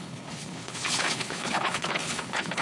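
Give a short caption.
Paper pages of a printed handout being flipped and handled.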